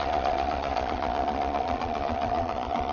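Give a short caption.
Kubota RT140 single-cylinder diesel engine of a walk-behind two-wheel tractor running steadily under load while ploughing, with a fast, even beat.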